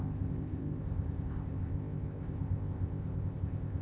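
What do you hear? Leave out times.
Bus engine running with road noise, heard from inside the cabin.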